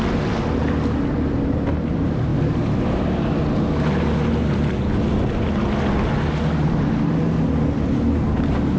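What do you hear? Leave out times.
Yamaha WaveRunner jet ski engine running steadily under way, with water rushing and spraying around the hull and wind buffeting the microphone.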